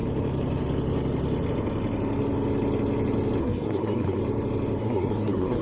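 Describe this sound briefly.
The engine of double-decker bus AL T102 running steadily, heard from inside the passenger saloon, on a bus with a turbo leak.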